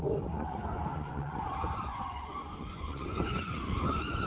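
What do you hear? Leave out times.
A car doing donuts.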